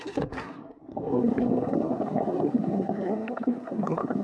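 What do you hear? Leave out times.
Muffled underwater bubbling and churning of pool water.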